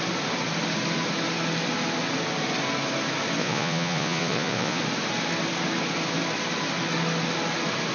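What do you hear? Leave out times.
Steady hiss and splash of small fountain jets spraying and falling back into the pool, with faint steady tones underneath.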